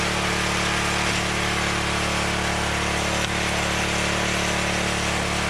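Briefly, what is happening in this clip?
Hydraulic log splitter's gas engine running steadily.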